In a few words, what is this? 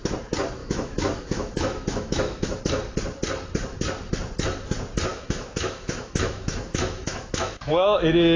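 oil pump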